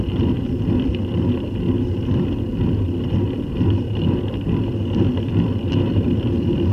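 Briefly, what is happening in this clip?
Steady road rumble and wind noise picked up by a bicycle-mounted camera riding up a rough tarmac lane, with a faint steady high hum and a few light ticks.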